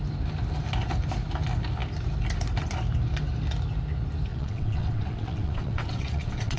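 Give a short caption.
Two cats crunching dry kibble: scattered small, crisp clicks at an irregular pace, over a steady low rumble.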